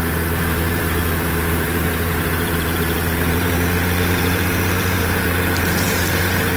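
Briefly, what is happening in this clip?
Steady low mechanical hum, like an engine idling, with several even tones that never change.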